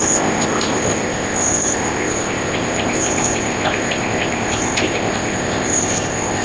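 An insect chirping in short, high-pitched pulsed trills, repeating about every second and a half over a steady outdoor background, with a couple of brief sharp clicks.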